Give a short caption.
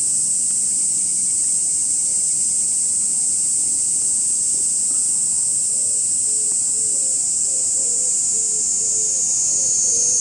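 Summer cicadas droning in a steady high-pitched buzz.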